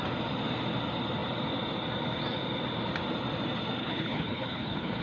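Steady hiss and rumble of a stove's gas flame under a pot of fish sinigang soup simmering on it.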